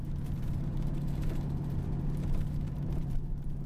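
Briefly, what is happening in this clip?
Dennis Trident double-decker bus engine running hard under load, heard from inside the bus as a loud, steady drone.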